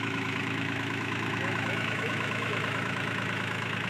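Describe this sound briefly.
New Holland 4710 tractor's diesel engine running steadily at an even speed.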